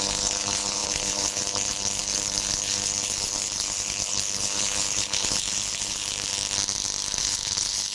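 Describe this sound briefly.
High-voltage electric arc burning across a mobile phone between two insulator terminals.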